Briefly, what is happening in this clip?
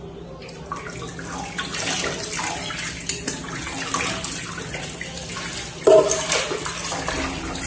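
Kitchen tap running while a large pot is washed in a sink, with a few sharp clanks of the pot against the sink.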